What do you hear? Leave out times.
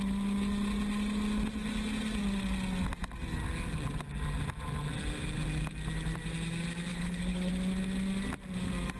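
Onboard sound of a Yamaha KT100 two-stroke kart engine at race pace. Its pitch climbs steadily along each straight and drops sharply when it comes off the throttle for a corner, several times over.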